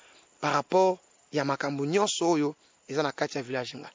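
A man's voice talking in short phrases, over a steady, high-pitched insect trill in the background.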